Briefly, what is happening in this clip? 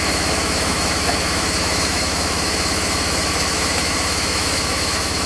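Belt-driven sawmill band saw running steadily as its blade rips lengthwise through a long mahogany log. The hiss of the cut shifts in tone a few times along the way.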